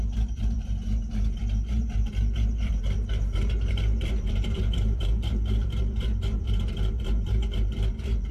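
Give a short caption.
LS1 V8 engine idling, heard at the exhaust as a steady, rhythmic pulsing with a strong low rumble. It idles at a speed the owner wants set higher.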